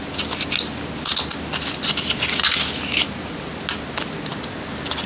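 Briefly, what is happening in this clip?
Pressed powder blush being scraped and broken up in its plastic compact with a thin metal pick: irregular dry, crackly scratching in short bursts, with scattered light clicks.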